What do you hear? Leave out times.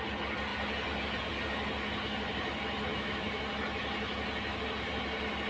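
An engine running steadily at constant speed for the whole stretch, with no change in pitch or level.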